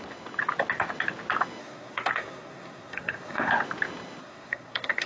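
Typing on a computer keyboard: quiet clusters of keystrokes in several short runs with pauses between them.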